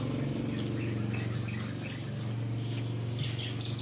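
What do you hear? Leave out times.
Motorcycle engine idling steadily nearby, a low even hum.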